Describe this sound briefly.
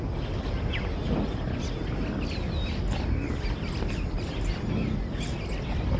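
Savanna wildlife ambience.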